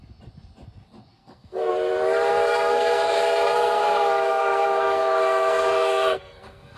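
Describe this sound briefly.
Steam whistle of 2-8-0 Consolidation locomotive No. 93 blowing four blasts, long, long, short, long: the grade-crossing signal.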